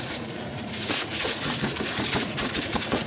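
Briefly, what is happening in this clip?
Kitchen paper towels rustling and crinkling as they are handled and pressed onto raw chicken breasts, with light taps on the cutting board, coming and going in irregular spells.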